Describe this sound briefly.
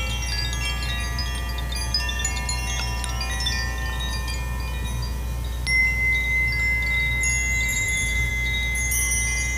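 Hand-held chimes swayed and shaken, with many small bright metal notes ringing and overlapping.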